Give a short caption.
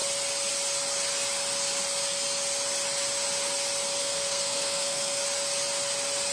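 Bissell SpotClean Pro carpet and upholstery extractor's suction motor running steadily with a rushing whine.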